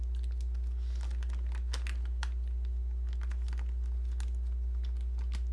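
Plastic bag crinkling in short, irregular crackles as it is twisted shut and tied with a rubber band, over a steady low electrical hum.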